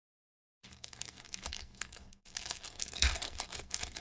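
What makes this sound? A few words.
foil wrapper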